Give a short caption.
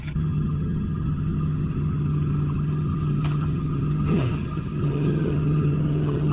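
Motorcycle engine running steadily while riding in traffic.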